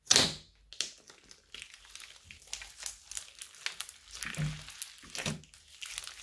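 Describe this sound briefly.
Hands squeezing, stretching and folding a large batch of glossy slime mixed with foam beads, giving irregular sticky clicks and pops as it is pressed and pulled.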